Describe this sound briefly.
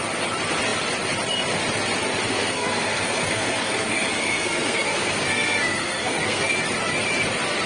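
Combine harvester running steadily while unloading through its auger, a loud unbroken machine noise mixed with the rushing hiss of grain pouring into a tractor trolley.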